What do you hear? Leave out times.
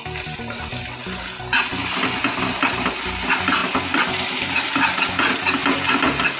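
Egg bhurji mixture frying in a nonstick kadai, with a wire whisk stirring and scraping it and clicking against the pan.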